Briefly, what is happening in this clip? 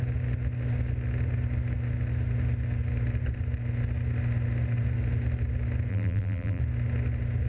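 Motorcycle engine running steadily at cruising speed, with wind noise rushing over the microphone.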